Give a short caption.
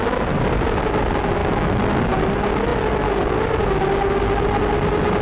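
Racing quadcopter's brushless motors and propellers whining steadily under a thick hiss, the pitch wavering slightly up and down as the throttle shifts.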